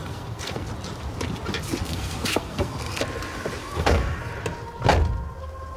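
SUV doors being opened and shut, with two heavy door thuds about three and a half and four and a half seconds in among lighter clicks and knocks. A faint steady tone sounds from about two and a half seconds in.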